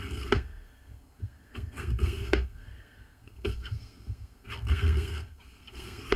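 Sharpened knife slicing thin rounds off an apple: about five separate cutting strokes, each ending in a sharp tap as the blade comes through onto the cutting mat.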